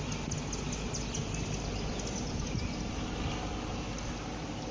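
Cessna 172 Skyhawk's piston engine and propeller droning steadily overhead, the sound easing slightly as the plane moves off.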